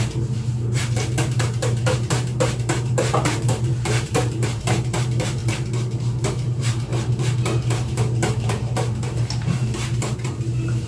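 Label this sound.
spray bottle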